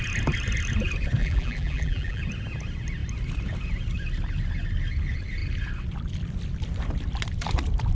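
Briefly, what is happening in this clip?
Fishing reel being cranked to bring in a small hooked speckled trout.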